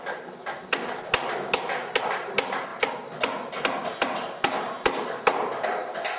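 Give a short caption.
Hammers driving nails into wooden house framing, with irregular blows.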